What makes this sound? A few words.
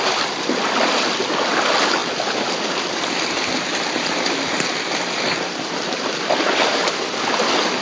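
floodwater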